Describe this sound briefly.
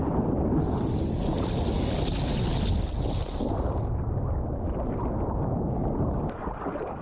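Ocean surf and water sloshing and splashing around an action camera's microphone as a bodyboarder paddles out, with wind buffeting the microphone.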